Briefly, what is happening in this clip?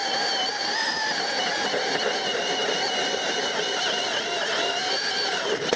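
Milwaukee Fuel cordless drill driving an ice auger through lake ice: a steady motor whine whose pitch wavers under the cutting load.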